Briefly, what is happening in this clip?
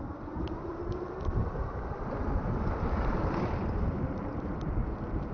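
Riding an electric bike on a road: wind buffeting the microphone over tyre rumble.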